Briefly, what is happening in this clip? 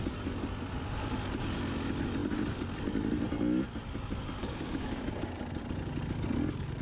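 2021 Husqvarna TX300i fuel-injected two-stroke single-cylinder engine running under way on a dirt trail, revving up hard in several bursts as the throttle is opened.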